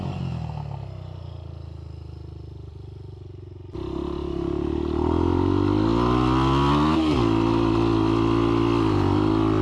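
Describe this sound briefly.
Honda dirt bike engine running.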